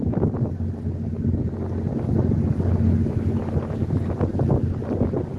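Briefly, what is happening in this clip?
A fishing boat's engine running steadily at sea, with wind on the microphone. Scattered knocks and rustles come from handling the catch and gear on deck.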